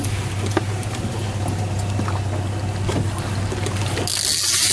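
Steady low hum of the fishing boat's engine with faint clicks from the rod and reel gear. Just past four seconds a loud hiss starts suddenly and lasts about a second and a half.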